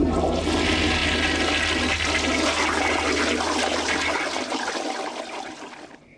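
Toilet flushing: a loud rush of water that starts suddenly and dies away about five and a half seconds in.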